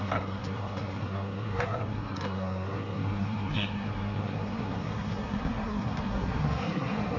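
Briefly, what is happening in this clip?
Diesel engines of a Hitachi Zaxis 350 crawler excavator and a Fendt tractor running as the excavator loads soil into a tipper trailer.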